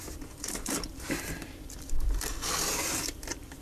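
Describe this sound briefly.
Cardboard shipping case being handled and opened by hand: scattered taps, scrapes and rustles of cardboard.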